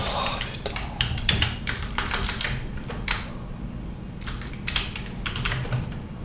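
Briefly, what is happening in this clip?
Typing on a computer keyboard: irregular runs of keystroke clicks with short pauses between them, over a steady low hum.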